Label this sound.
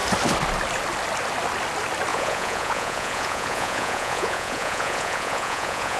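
creek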